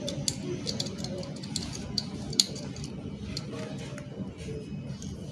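Sharp, irregular clicks and crinkles of a small plastic sachet pinched and flicked between fingers to shake out powder, densest in the first three seconds and sparser after.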